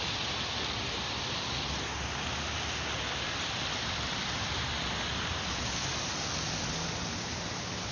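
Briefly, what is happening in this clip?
Fountain jets splashing into a pool.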